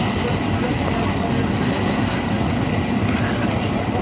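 Coca-Cola boiling hard in a metal saucepan, a low steady bubbling and crackle as the soda thickens.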